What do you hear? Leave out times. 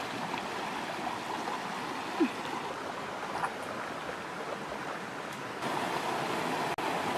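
Shallow stream rushing and splashing over rocks.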